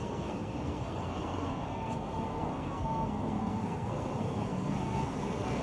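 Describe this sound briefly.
Steady city street noise: traffic running on a wet road, slowly growing louder.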